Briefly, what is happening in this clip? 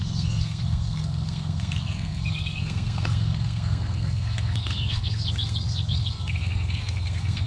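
Birds singing repeatedly, short chirped and trilled phrases again and again, over a thin steady high tone and a steady low rumble.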